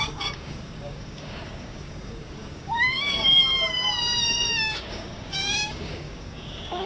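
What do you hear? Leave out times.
A kitten meowing.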